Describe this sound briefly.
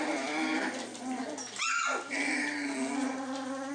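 Springer spaniel puppies yapping and whining as they play.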